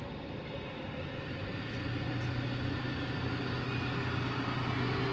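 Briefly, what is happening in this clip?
Duewag BR628 diesel multiple unit passing: its diesel engines hum steadily over the rumble of wheels on the rails.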